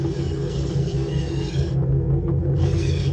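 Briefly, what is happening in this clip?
Cordless drill running steadily under load as it bores into the car's plastic front grille.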